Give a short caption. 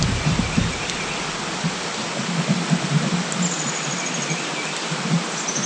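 Open-air river ambience.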